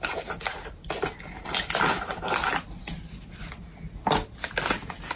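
Small cardboard sunglasses box and its packaging being handled and opened by hand: scattered rustling, crinkling and light taps, with one sharper click about four seconds in.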